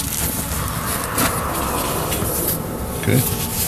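Cardboard box set being opened and handled: soft rustling and scraping with one sharp click about one and a half seconds in, over a steady low rumble.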